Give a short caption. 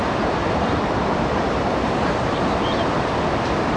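Steady, even roar of road traffic from the surrounding elevated expressways, without any rise or fall.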